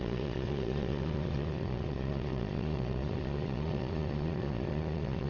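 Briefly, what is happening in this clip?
Detroit Diesel 12.7-litre engine of a Freightliner Classic XL semi truck, running steadily with no marked revving.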